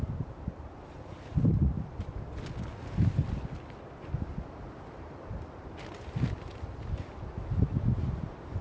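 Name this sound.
wind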